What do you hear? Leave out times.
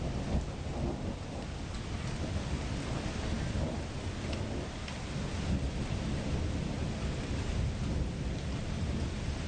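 Thunderstorm: steady rain with a continuous low rumble of thunder.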